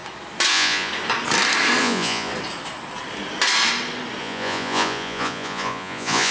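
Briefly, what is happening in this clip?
Half-inch air impact wrench run in several short bursts, spinning out the bolts that hold the puller to the harmonic balancer, its pitch rising and falling as it spins up and stops each time.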